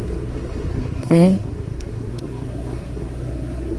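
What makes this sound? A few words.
motorcycle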